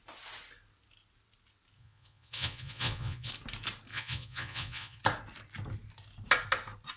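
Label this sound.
pastry cutting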